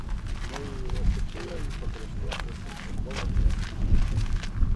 Šiaulių rajonas, Lithuania - Hill of crosses